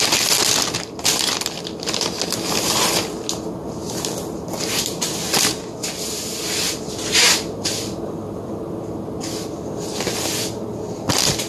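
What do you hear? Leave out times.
Crinkling and rustling of wrapping being handled, in irregular bursts with sharp clicks.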